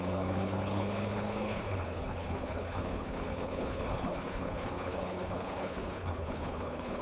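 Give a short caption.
Motorcycle engine pulling hard through the gears.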